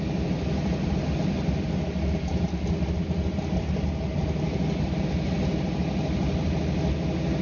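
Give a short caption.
Chevrolet LS3 6.2-litre V8 in a 1956 Bel Air idling steadily.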